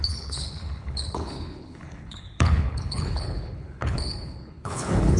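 A basketball being dribbled on a wooden gym floor, with heavy bounces about a second apart. Sneakers squeak sharply and repeatedly on the hardwood as the players cut and jump.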